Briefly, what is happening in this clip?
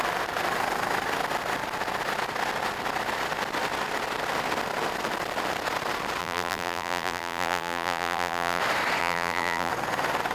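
Go-kart engine running at speed on track, its pitch rising and falling as the kart accelerates and eases off through the corners, under heavy wind noise on the onboard microphone.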